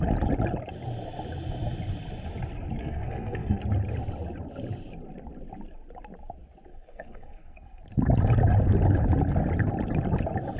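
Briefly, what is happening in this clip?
Scuba exhalation bubbles from a diver's regulator, heard underwater.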